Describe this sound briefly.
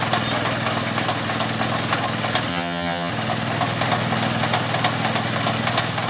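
Kubota 11.5 hp diesel engine of a mini rice combine harvester running steadily under load while the machine cuts and threshes rice, with a fast, fine ticking from the machinery over the engine's hum.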